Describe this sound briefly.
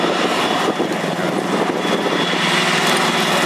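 Tank engine running steadily under load as the tank drives, laying a smoke screen with its smoke-generating system.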